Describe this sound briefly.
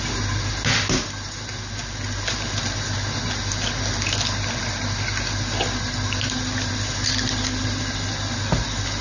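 Kitchen handling sounds over a steady low hum.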